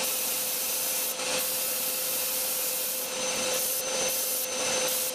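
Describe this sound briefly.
Stationary disc sander running with a small wooden block pressed against its abrasive disc: a steady motor hum under a scraping hiss.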